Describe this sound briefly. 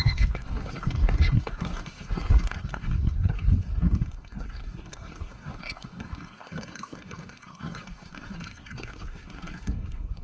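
Wind buffeting the microphone in gusts, with water lapping and splashing against a kayak hull.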